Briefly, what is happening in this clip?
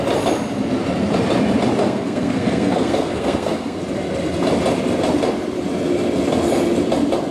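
JR West 221 series six-car electric train approaching and passing, wheels clicking over the rail joints.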